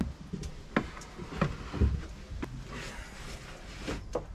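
A coil of electrical cable being pulled out and fed along by hand: the plastic sheath rustling and slithering, with scattered light knocks as it drops and slaps on a wooden worktop, and one duller thump about two seconds in.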